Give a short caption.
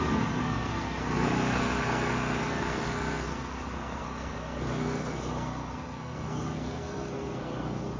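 Street traffic: cars passing by.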